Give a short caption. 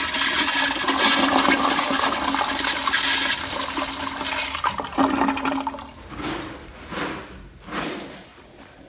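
A toilet flushing in a small tiled restroom.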